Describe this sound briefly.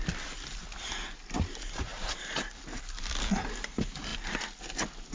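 A hiker breathing hard while scrambling up steep rock, with frequent scuffs, knocks and clicks from boots, hands and the handheld camera against the rock.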